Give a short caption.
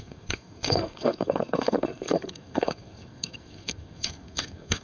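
A pointed metal hand tool chipping at rocky, gravelly ground.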